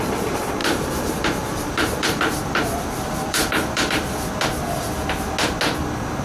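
Chalk writing on a blackboard: a string of sharp, irregular taps and short scratches as each letter is stroked, the loudest about halfway through.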